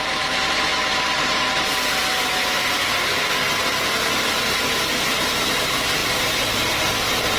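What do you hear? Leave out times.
Sawmill band saw running steadily, its blade cutting lengthwise through a large squared teak block on the log carriage.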